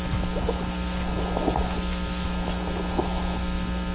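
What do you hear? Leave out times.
Chalk writing on a blackboard.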